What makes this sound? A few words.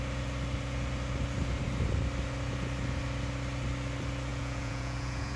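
boom lift engine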